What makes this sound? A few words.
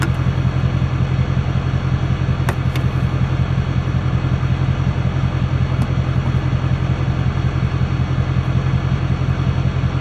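truck engine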